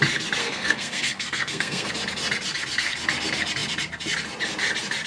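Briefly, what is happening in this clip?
Black marker pen scribbling back and forth on a paper pad, filling in a stripe: a steady scratchy rubbing of many quick strokes.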